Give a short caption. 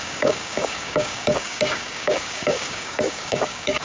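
Stir-fry of sliced pumpkin, egg and chili sizzling in a hot wok.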